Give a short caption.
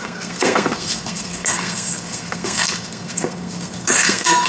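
Hands rubbing salt into pieces of raw chicken breast in a stainless steel mixing bowl.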